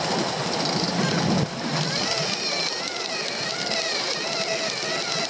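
Water rushing along a sailboat's hull and wind buffeting the microphone as the yacht sails under sail. In the second half a faint wavering whine and a few light clicks sound over it.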